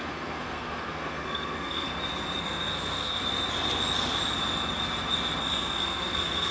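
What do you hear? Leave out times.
Leopard 1 main battle tank's MTU V10 diesel running as the tank drives slowly forward on its steel tracks, getting louder as it comes closer.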